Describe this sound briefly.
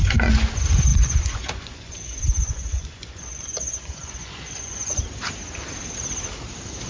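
Low knocks and rustles as a split bamboo skewer loaded with small eels is handled over a woven bamboo tray.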